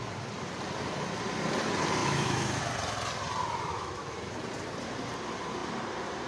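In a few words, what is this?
traffic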